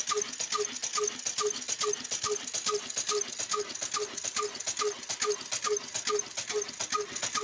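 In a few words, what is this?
diesel engine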